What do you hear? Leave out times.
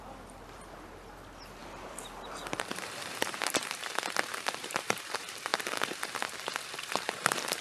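Rain pattering on umbrellas.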